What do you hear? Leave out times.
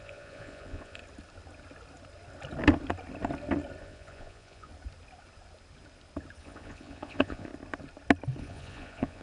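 Muffled underwater water noise: a steady low rumble with scattered clicks and knocks.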